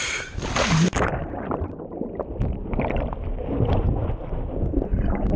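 A splash as a person goes over from an inflatable raft into the river, then about a second and a half in the sound turns muffled as his head-mounted action camera goes under water: low rumbling, bubbling and gurgling of the water against the camera.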